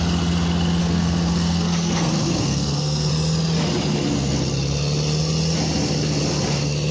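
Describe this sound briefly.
Vermeer BC1500 brush chipper running steadily, blowing wood chips through its discharge chute into a chip truck's box.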